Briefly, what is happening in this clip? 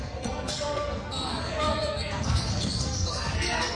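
Basketball game play in a gymnasium: a ball dribbling and sneakers squeaking in short high squeals on the hardwood court a few times, under indistinct voices from players and spectators, all echoing in the hall.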